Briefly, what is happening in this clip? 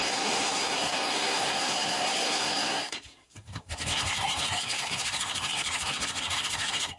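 Router table running with a small roundover bit rounding the edges of film-faced plywood parts to a 2 mm radius: a steady high whine over the cutting noise.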